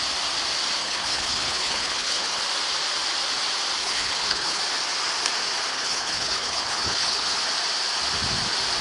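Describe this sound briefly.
Heavy rain pouring steadily, an even loud hiss of rain falling on pavement, grass and buildings.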